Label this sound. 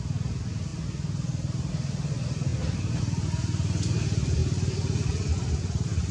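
vehicle engine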